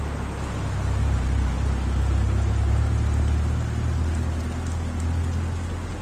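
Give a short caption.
Steady rain pouring down on leaves and a corrugated metal roof, an even hiss of countless drops.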